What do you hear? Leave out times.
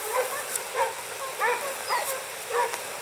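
A pack of hunting hounds barking and baying in quick repeated calls as they run wild boar.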